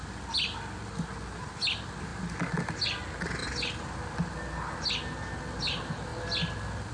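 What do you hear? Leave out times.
House sparrows chirping.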